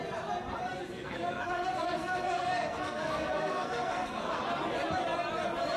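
Indistinct chatter of many people talking at once in a hall, with no single voice standing out.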